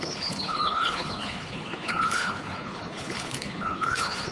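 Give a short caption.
Birds calling.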